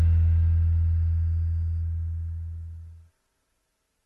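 The last chord of an acoustic guitar ringing out, its low bass note holding longest while the higher strings fade, growing steadily quieter before it cuts off suddenly a little over three seconds in.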